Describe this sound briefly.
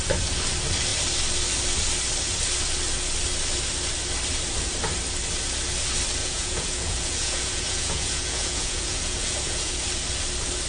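Sliced onions sizzling steadily in a frying pan, stirred with a wooden spatula that gives scattered light knocks and scrapes against the pan.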